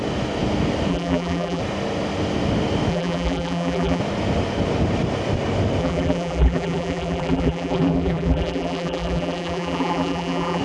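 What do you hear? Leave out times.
Motorcycle engine running at road speed with wind rushing over the microphone.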